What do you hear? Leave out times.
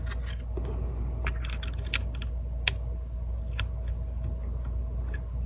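Scattered sharp clicks and taps of polymer and metal gun parts as a CZ Scorpion EVO 3's grip module is worked back onto its receiver, over a faint steady hum.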